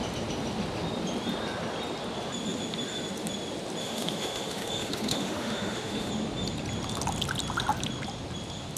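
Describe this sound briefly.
Water trickling and pouring.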